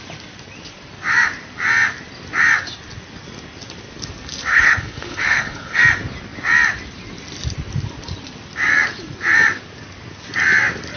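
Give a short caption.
A bird calling over and over.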